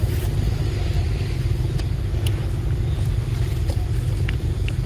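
Steady low engine rumble with a faint steady hum, with a few faint clicks.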